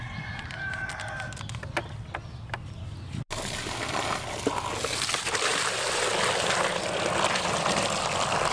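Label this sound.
pouring water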